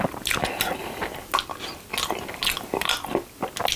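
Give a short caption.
Close-miked eating of yangnyeom (sweet-spicy sauced) fried chicken drumsticks.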